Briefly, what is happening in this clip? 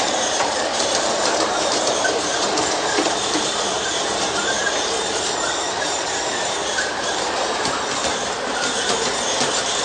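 Toy train running on its loop of track: the steady mechanical noise of its geared motor and wheels on the rails.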